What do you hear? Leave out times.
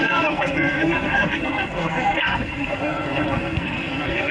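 Indistinct voices of players and people around a football pitch, talking and calling.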